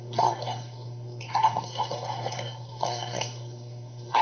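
Water poured from a small glass measuring cup into a larger glass measuring cup, splashing and dripping in uneven spurts. Near the end there is a single sharp clink of glass.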